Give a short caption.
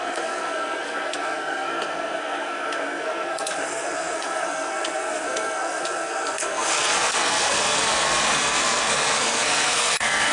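Oil burner on a Weil-McLain boiler restarting after a control reset: the burner motor and blower run steadily with a faint whine.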